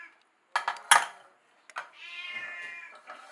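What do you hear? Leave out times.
Sharp metallic clinks and clanks of a pressure cooker's lid and pot.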